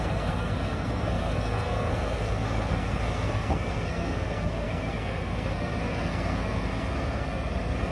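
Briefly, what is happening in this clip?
John Deere 318G skid steer's diesel engine running steadily as the machine drives and turns.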